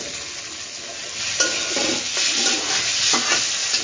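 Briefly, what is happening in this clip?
Vegetables sizzling as they fry in a metal kadai, with a spatula stirring them and scraping against the pan in short, irregular strokes.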